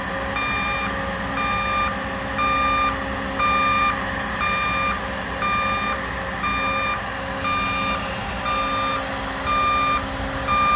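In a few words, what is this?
gantry alarm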